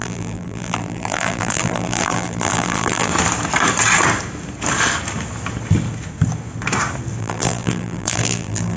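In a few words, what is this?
plastic packaging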